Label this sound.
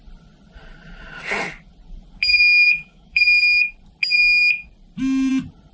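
carbon monoxide detector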